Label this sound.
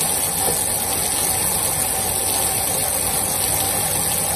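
bike trainer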